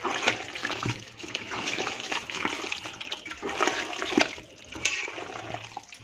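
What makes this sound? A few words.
hand mixing food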